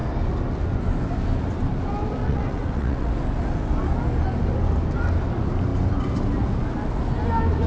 J. Ortiz de Domínguez, Centro, León, Gto., Mexico - Fuente de los Leones.
Fountain of the Lions.
It wasn't working this time.
I made this recording on july 25th, 2022, at 2:05 p.m.
I used a Tascam DR-05X with its built-in microphones and a Tascam WS-11 windshield.
Original Recording:
Type: Stereo
No estaba funcionando esta vez.
Esta grabación la hice el 25 de julio 2022 a las 14:05 horas.